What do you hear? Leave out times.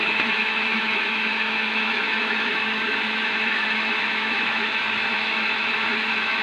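Countertop blender running steadily, beating a liquid batter of eggs, oil and sugar in its jar.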